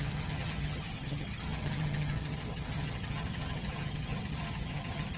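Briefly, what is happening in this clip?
1932 Citroën C4F's four-cylinder engine running as the car drives slowly, heard from inside the cabin.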